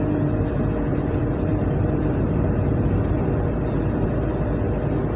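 Steady road noise inside a car driving at speed: tyres running on worn, patched asphalt with a low engine hum underneath.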